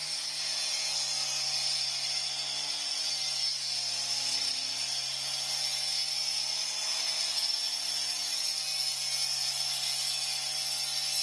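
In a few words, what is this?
rotary tool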